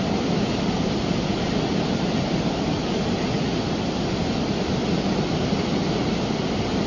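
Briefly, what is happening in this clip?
Steady rushing of muddy river water pouring through the open sluice gates of a barrage weir and churning below it.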